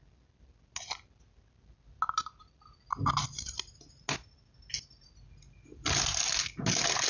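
A few small plastic clicks and taps as a lipstick is capped and handled, then from about five and a half seconds in, loud, continuous crinkling and rustling of packaging being handled as the box is emptied.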